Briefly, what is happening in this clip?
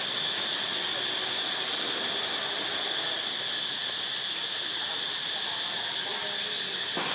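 Steady high-pitched drone of insects in the background, unbroken throughout.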